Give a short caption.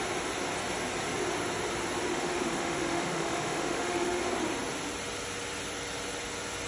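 CNC router machining wood, with its spindle and dust extraction running steadily.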